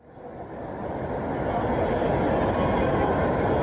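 Echoing hubbub of a busy railway station concourse: many people's footsteps and chatter blurred into a steady roar under the high roof, fading in over the first two seconds.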